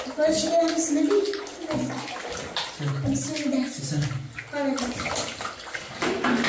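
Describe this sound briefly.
A hand stirring wet plaster mix around a basin, a soft watery sound under quiet talking.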